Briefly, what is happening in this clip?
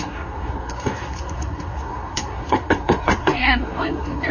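Steady low wind rumble on the microphone.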